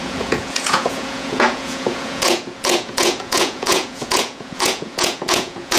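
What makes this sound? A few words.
nail gun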